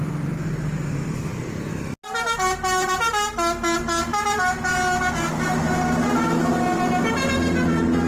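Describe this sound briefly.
Telolet bus horn, a multi-tone air horn sounding quick runs of stepped notes, with the bus engine running underneath.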